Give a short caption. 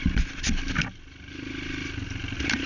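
Dirt bike engine running as the bike is ridden over a rough forest trail, with scattered sharp knocks and rattles from the bike jolting over bumps.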